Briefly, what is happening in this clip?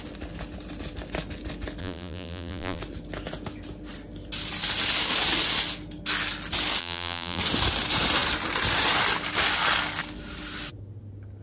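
A hand rubbing whole-grain mustard over raw veal, giving sticky clicks and squelches.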